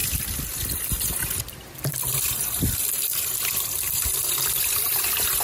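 Salt brine being poured from a bowl through a mesh strainer onto meju blocks in an earthenware crock, trickling steadily.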